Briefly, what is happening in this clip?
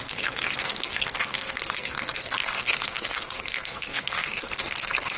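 Virginia opossums eating soft, wet food: a faint, dense run of quick wet chewing and smacking clicks.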